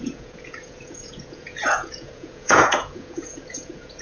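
Wooden spatula stirring thick white-sauce macaroni in a coated frying pan: soft wet squishing and light scrapes, with one sharp knock against the pan about two and a half seconds in.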